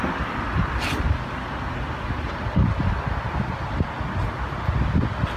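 Wind buffeting a handheld phone microphone, a low rumble, with a brief rustle about half a second in and a few soft low thumps about two and a half, three and a half and four and a half seconds in.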